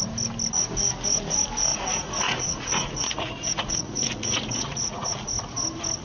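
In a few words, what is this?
cricket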